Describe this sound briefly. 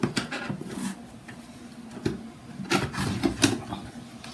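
Cardboard box being opened by hand: irregular scrapes, taps and rustles of the flaps and lid being pulled open.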